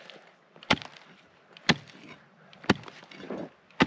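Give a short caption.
Hand chopping into thick pond ice.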